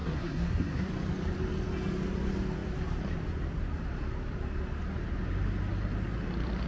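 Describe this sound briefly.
Busy road traffic: engines of passing vehicles running.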